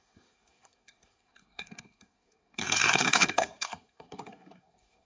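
Scattered faint clicks, then a dense rattle of rapid clicks lasting about a second, and a second, shorter and quieter rattle just after it.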